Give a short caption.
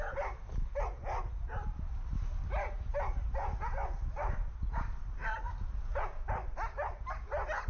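A dog barking rapidly and without pause after being left alone in a kennel enclosure: the distress of a dog with separation anxiety.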